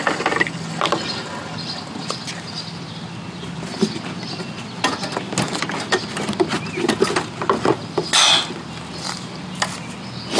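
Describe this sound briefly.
Gasoline pouring from a gas can's spout into a small engine's fuel tank, a faint steady trickle.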